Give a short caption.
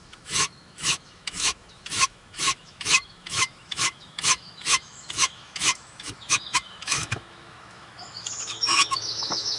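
Hand file rasping across the edge of a steel knife blade cut from a worn circular saw disc.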